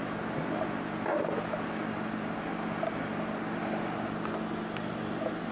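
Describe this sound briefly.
Silicone intake hoses and an aluminium charge pipe being handled and pushed together: scattered light knocks, clicks and rubs.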